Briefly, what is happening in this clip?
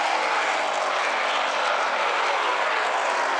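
Super late model stock cars' V8 engines running hard in a pack. It is a steady drone, with engine notes rising and falling as the cars pass.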